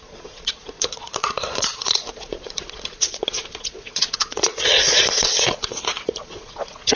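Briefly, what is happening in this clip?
Cooked hermit crab shell being cracked and picked apart by hand, with sharp snaps and clicks of the shell and chewing of the crab meat.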